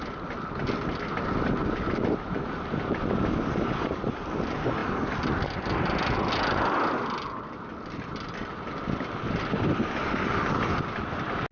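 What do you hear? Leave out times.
Steady road and wind noise from a bicycle riding along a tarmac highway.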